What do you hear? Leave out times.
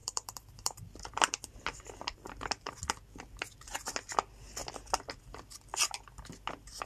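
Close-up crinkling and crackling of a plastic fruit purée squeeze pouch with a foil back, squeezed and rubbed by fingers.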